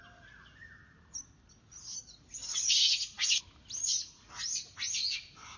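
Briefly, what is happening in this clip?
Animal calls: a faint series of rising whistle-like notes.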